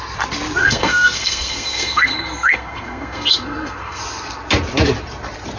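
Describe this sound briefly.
Domestic pigeons cooing softly in a loft: a run of low coos, with a few short rising chirps over them.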